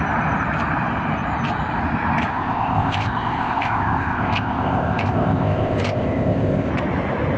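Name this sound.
road traffic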